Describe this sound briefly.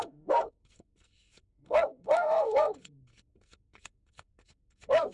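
A dog barking loudly, about seven barks in three bursts.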